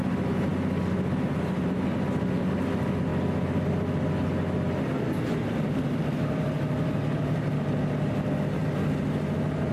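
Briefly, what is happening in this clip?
Running noise heard inside a JR Central KiHa 75 diesel railcar under way.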